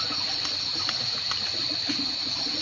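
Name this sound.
insects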